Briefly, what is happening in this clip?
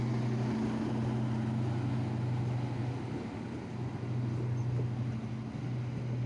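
Passenger train hauled by a CC 201 diesel-electric locomotive rolling past.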